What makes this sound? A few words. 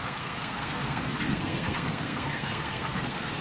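rain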